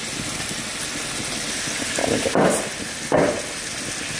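Ground-chuck hamburger patties and butter sizzling steadily in a skillet, with two sharp knocks a little under a second apart near the middle as onion and pepper strips are dropped into the pan.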